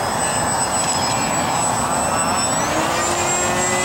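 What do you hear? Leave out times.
ParkZone VisionAire RC plane's electric motor and propeller whining in flight.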